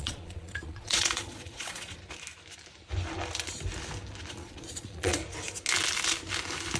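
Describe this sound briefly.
Dyed gym chalk blocks crushed and crumbled in bare hands: irregular sharp cracks as pieces snap, with gritty crunching and crumbling between them.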